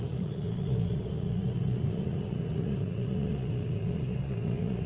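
M-Sport Ford Puma Rally1's turbocharged 1.6-litre EcoBoost engine running at low revs as the car creeps forward: a steady low rumble, with a faint high whine slowly falling in pitch.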